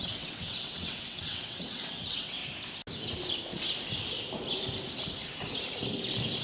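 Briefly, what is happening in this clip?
Small birds chirping busily and without a break, a high-pitched chatter, over the hoofbeats of a horse trotting on sand.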